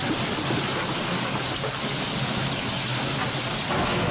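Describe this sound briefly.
Industrial rotary shredder's hooked cutter shafts tearing up plastic drums: a loud, dense, continuous crackling and crunching of breaking plastic, its texture shifting a few times as the load changes.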